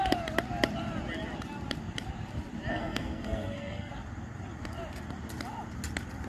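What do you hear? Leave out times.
Youth baseball game ambience: scattered voices of players and spectators calling out, over a low steady rumble, with a few sharp knocks.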